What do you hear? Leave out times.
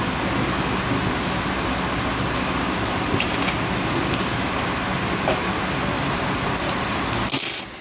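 Scattered light clicks and taps of a BlackBerry Q5's plastic parts being handled as a SIM card is fitted.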